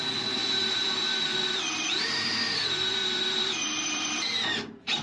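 Cordless drill boring a hole through the floor panel into a beam. The motor whines steadily and dips in pitch briefly about two seconds in and again near four, as it loads up in the cut. It stops about five seconds in.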